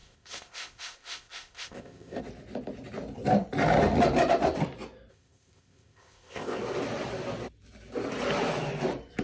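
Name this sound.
plaster scraping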